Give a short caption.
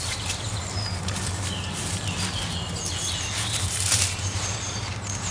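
Footsteps and rustling on a cinder path, with small birds chirping.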